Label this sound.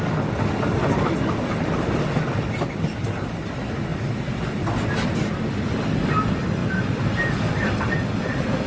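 freight train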